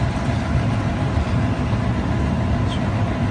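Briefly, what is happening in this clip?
Steady low mechanical hum, with a few short hisses from leak-detection solution being sprayed onto a gas pipe fitting.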